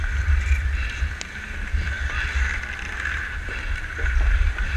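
Ice skate blades scraping and gliding on outdoor rink ice in a steady hiss, with wind buffeting the microphone as a low rumble and a few faint knocks.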